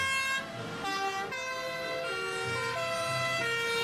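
Several fire engines' two-tone sirens sounding together, each switching back and forth between two pitches roughly every half second, out of step with one another.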